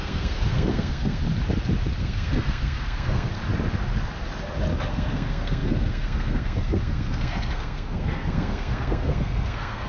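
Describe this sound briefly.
Outdoor street ambience.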